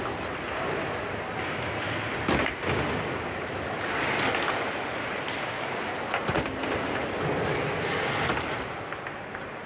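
Foosball being played on a competition table: sharp clacks at irregular intervals as the ball is struck by the plastic player figures and knocks against the table, with the rods shifting and banging, over steady background noise.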